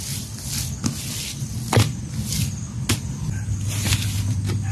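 Wooden logs knocking together as they are stacked: one sharp loud knock about two seconds in, and a lighter one about a second later.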